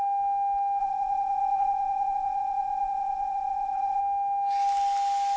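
A loudspeaker sealed in an evacuated plastic bag plays one steady, pure high tone. About four and a half seconds in, a hiss of helium jetting into the bag through its tubing starts up alongside it.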